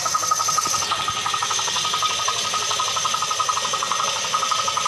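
A machine motor running steadily with a fast, even pulsing rattle and a high whine over it.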